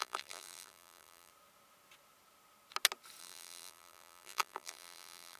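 Camera autofocus hunting: small sharp clicks in three quick clusters, the strongest about three seconds in, several followed by a brief whirring hiss, over a faint steady high whine.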